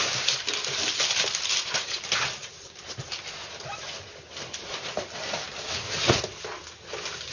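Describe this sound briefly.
Cardboard shipping box being opened by hand.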